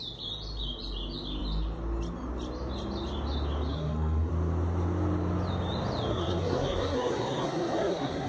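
Caged ultramarine grosbeaks (azulão) giving runs of short, high chirps, each falling in pitch, several a second: a run at the start, another about three seconds in, and a third around six seconds, over a steady low rumble.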